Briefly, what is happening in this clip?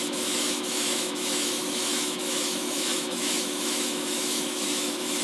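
Airbrush hissing steadily as it sprays candy paint, over a steady motor hum.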